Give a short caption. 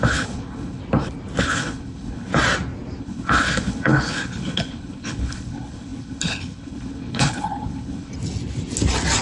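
Chef's knife slicing raw salmon on a wooden cutting board.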